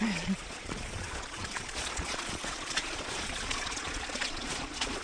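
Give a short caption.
Rainwater running and trickling down a hiking trail that has become a water channel, with the scuffs and splashes of wet boots stepping through it.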